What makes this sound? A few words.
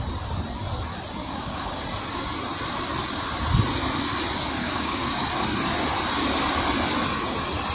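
wind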